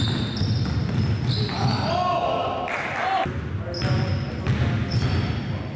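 Live sound of a basketball game in an echoing gym: the ball bouncing on the hardwood floor, sneakers squeaking in short high chirps, and players' voices calling out across the hall.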